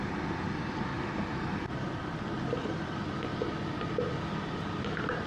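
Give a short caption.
Blended shallot, garlic and candlenut paste going into hot oil in a wok, sizzling steadily.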